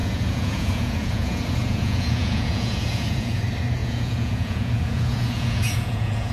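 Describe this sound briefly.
Union Pacific diesel locomotives approaching and passing close by.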